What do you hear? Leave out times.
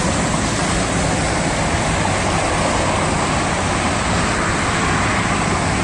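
Steady traffic and road noise from cars and trucks on a busy road, an even rushing sound.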